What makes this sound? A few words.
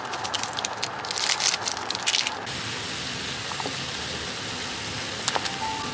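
water tap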